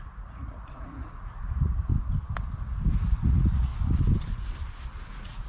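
A golf club striking the ball once in a short chip, a single sharp click a little past halfway, over low rumbling noise on the microphone.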